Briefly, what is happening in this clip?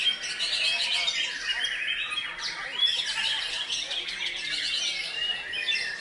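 Many white-rumped shamas (murai batu) singing at once, a dense overlapping chorus of fast varied whistles, chirps and squawks.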